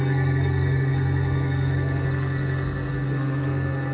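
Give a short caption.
Hydraulic press pump and motor running with a steady buzzing hum as the ram bears down on an M8 steel bolt, bending and crushing it.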